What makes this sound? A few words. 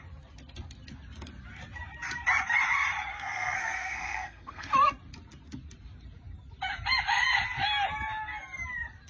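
rooster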